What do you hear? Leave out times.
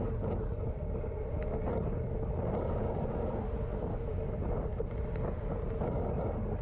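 Wind buffeting the microphone of a camera on a moving bicycle: a steady low rumble with a steady hum under it and scattered sharp clicks and knocks from the bike over the path.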